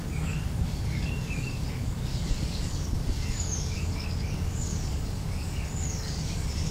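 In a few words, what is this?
birds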